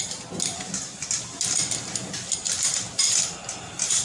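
Light stand being handled and adjusted: a run of irregular light clicks, clinks and rattles from its sections and fittings.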